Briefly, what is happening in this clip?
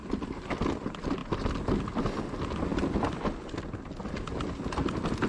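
Enduro mountain bike ridden over rough, stony trail.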